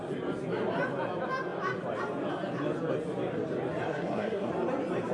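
Many people chatting at once, overlapping conversations with no single voice standing out.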